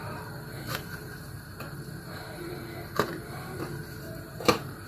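A few short, sharp clicks spaced irregularly, the loudest near the end, over a faint steady low hum.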